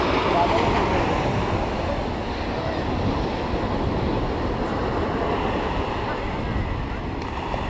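Surf breaking on a beach, a steady wash of waves, with wind buffeting the microphone and a crowd's voices faintly in the background.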